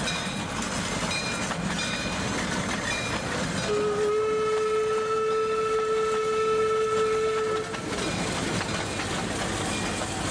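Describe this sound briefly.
Steam locomotive whistle gives a short blast.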